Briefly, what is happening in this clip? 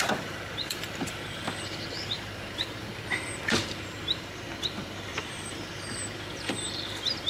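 Sharp metallic clicks and knocks as a caravan's tow hitch coupling and electrical plug are connected to a car's tow bar.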